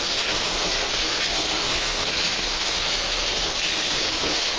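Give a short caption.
Cloth duster wiping a whiteboard in repeated strokes, a soft scratchy hiss that swells with each stroke.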